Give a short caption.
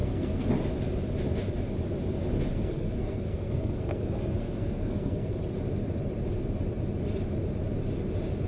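ED4MK electric multiple unit running along the line, heard from inside the carriage: a steady low rumble of the wheels and running gear.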